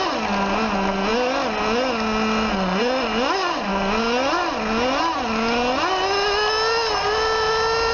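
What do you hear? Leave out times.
Radio-controlled car's motor heard from a camera mounted on the car.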